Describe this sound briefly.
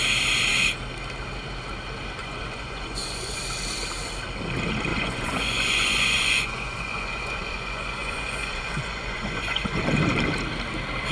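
A scuba diver breathing through a regulator, heard underwater through a GoPro housing.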